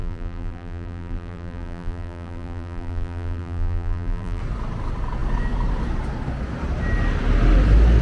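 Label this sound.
train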